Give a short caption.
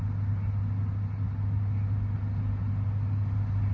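Steady low engine drone of farm machinery: a John Deere S-Series combine harvester cutting wheat, with a tractor and grain trailer close by.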